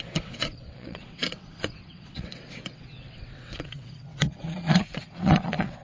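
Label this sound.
handling noise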